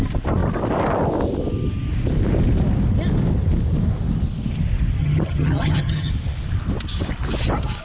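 Wind buffeting the microphone, a steady low rumble with some scattered knocks.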